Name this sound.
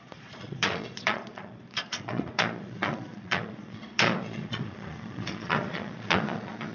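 knocking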